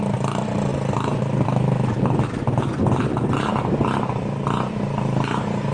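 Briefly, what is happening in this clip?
Scooter engine running, a 150cc GY6 four-stroke single through an aftermarket exhaust, with an even pulsing beat.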